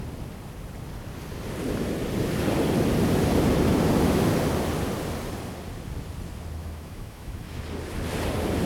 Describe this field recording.
Sound of the waves, Aircraft flying through, The weather is very hot, Zoom H2n MS+XY